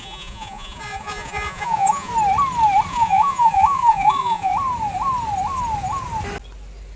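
Police vehicle siren sounding a rapid repeating wail, about two rises and falls a second, over a low rumble of traffic. It grows louder about one and a half seconds in and cuts off suddenly near the end.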